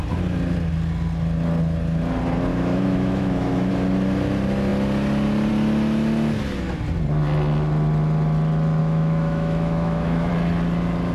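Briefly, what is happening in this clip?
Lancia Aurelia B20GT's V6 engine heard from inside the cabin, driven hard.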